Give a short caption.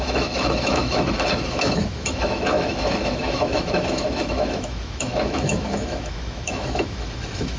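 Metal handling at a bench vise: light rattling and scraping of steel square tubing set against a cracked cast C-clamp in the vise, with a few sharp metal clinks and knocks.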